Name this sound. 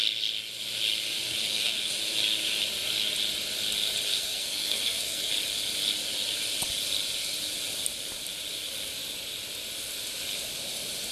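jet aircraft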